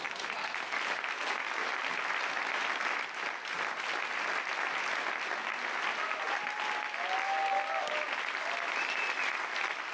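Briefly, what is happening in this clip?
Large theatre audience applauding steadily.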